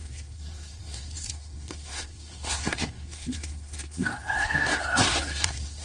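A rooster crows once, a little over three and a half seconds in, over the crackle and tearing of leafy greens being pulled up by hand.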